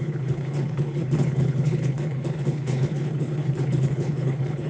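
Suzuki Satria 120 single-cylinder two-stroke engine idling steadily, freshly rebuilt with a new piston and running smooth. A faint click about three seconds in.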